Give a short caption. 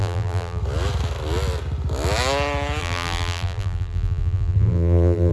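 Dirt bike engine revving hard and falling back, its pitch sweeping up and down with the throttle as the bike spins and slides through snow.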